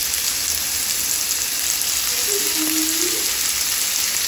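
Masala-marinated fish fillets sizzling steadily in a little oil in a nonstick frying pan, with scattered small pops of spitting oil.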